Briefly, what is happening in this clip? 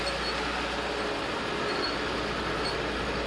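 John Deere 7920 tractor's diesel engine running steadily, with a strong deep hum.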